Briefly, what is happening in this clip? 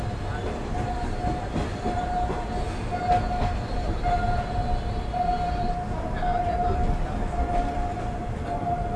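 Moving third-class passenger train heard from on board: a steady rumble of wheels on the rails, with a steady whine throughout and a few sharp clacks.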